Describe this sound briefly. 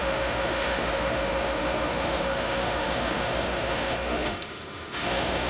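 Small airbrush compressor running with a steady motor hum while air hisses out of the airbrush as it sprays temporary colour.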